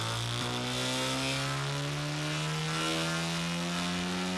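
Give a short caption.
VW Golf R's turbocharged 2.0-litre EA888 four-cylinder, fitted with a Littco L500 hybrid turbo, pulling hard under full load on a rolling-road dyno, its pitch rising slowly and steadily as it climbs through the revs.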